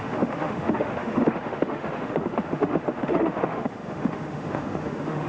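Hoofbeats of two horses on the move, a quick irregular clatter of many hoof strikes.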